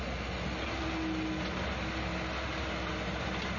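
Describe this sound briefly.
Komatsu hydraulic excavator's diesel engine running steadily while the machine digs. A higher note swells in and out several times over the drone as the boom and bucket work.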